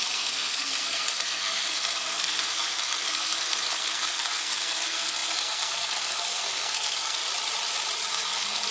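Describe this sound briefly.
Electric jigsaw running steadily as its blade cuts through a wooden board.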